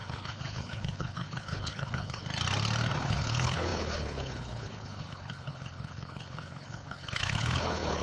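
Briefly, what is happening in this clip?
Riding lawnmower engine idling with a string-belt-driven alternator added, a sound the owner calls a weird noise.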